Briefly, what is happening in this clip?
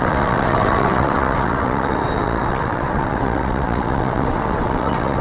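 Busy city street traffic: a steady wash of engine and tyre noise.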